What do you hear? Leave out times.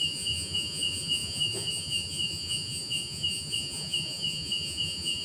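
Night insects.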